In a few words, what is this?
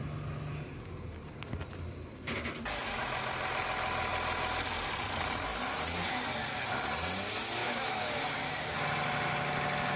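diesel engine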